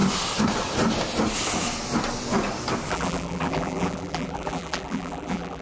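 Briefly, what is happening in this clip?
Steam locomotive chuffing.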